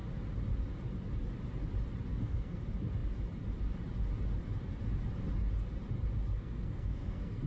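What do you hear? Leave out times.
Storm wind buffeting the microphone: a loud, continuous low rumble that surges and flickers throughout.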